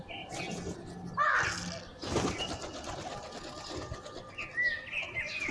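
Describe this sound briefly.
Rock pigeons and a crow feeding on scattered grain on concrete: bursts of wing flapping and short sharp pecking sounds, with bird chirps and calls among them.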